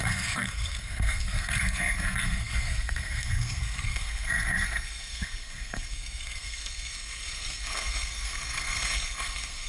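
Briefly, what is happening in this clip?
Skis scraping and hissing over packed snow, with wind rumbling on a ski-pole-mounted GoPro's microphone.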